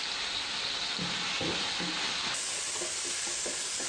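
Onion, tomato and ginger-paste masala sizzling in oil in an aluminium wok, stirred with a wooden spoon. The sizzle turns brighter and louder about two and a half seconds in, with a few light knocks of the spoon against the pan after that.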